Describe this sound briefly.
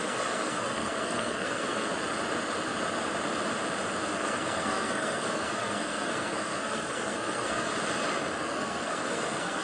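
BRS canister stove's burner running steadily under a coffee percolator: a constant, even hiss.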